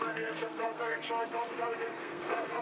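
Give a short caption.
Several solo racing motorcycles running flat out on a sand beach track, engines revving hard through the turns.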